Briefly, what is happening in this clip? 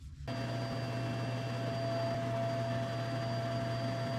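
A few light clicks and taps.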